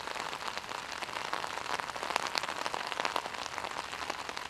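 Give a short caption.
Steady rain, heard as an even hiss with many sharp ticks of drops striking an umbrella held over the microphone.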